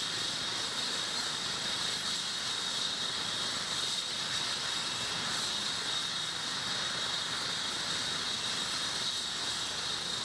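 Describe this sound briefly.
Eurocopter EC135 trauma helicopter running on the ground with its main rotor turning. Its twin turboshaft engines give a steady high whine over the rotor and engine noise, holding at a constant pitch before lift-off.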